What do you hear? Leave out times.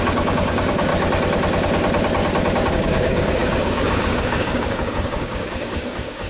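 Jiang Fa ZS1115D single-cylinder diesel engine running steadily with a rapid, even knock.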